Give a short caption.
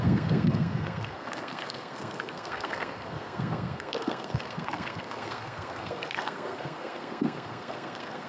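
A wooden cedar-strip canoe being paddled: water trickling and lapping along the hull, with small splashes and drips from the paddle strokes.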